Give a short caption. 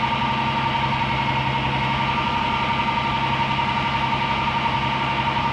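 Aerial ladder fire truck's engine running steadily with the ladder raised, with a steady high whine over it.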